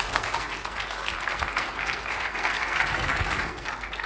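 Audience applauding: many hands clapping in a dense, even patter that eases off near the end.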